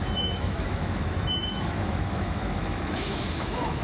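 London Underground Central line 1992-stock train rumbling along the platform as it slows to a stop. Two short high beeps come about a second apart, and a sudden hiss of air starts about three seconds in.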